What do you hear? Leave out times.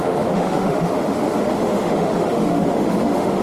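ÖBB class 1116 Taurus electric locomotive passing with a steady whine.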